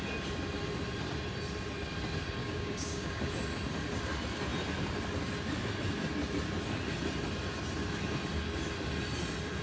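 Freight train cars rolling past: a steady, continuous rumble of steel wheels on rail, with a thin steady high tone over it.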